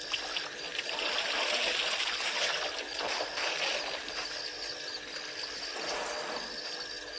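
Water running and splashing at a waterhole, a steady rushing noise that swells for a couple of seconds about one and a half seconds in.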